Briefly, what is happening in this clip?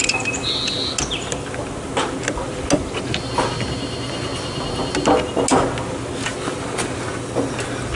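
Metallic clinks and clicks of hand tools and fittings being handled in a truck's engine bay.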